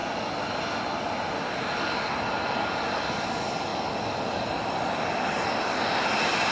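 F-35B Lightning II jets' turbofan engines running on the flight line, a steady jet noise with a high whine. It grows a little louder near the end as a jet taxis close by.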